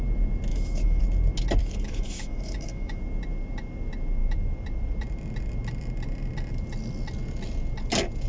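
Car cabin in slow traffic: steady low engine and road rumble with a regular ticking of a turn-signal indicator, about two to three clicks a second, and two sharper clicks, one about one and a half seconds in and one near the end.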